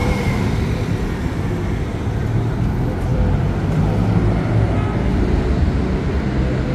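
Steady city street traffic: cars and motor scooters running past, a mix of engine hum and road noise, with a louder passing scooter fading away at the start.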